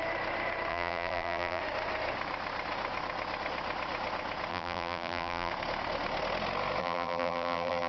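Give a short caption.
Belarus MTZ-82 tractor's four-cylinder diesel engine running under load as the tractor pulls through deep snow, with steady diesel clatter.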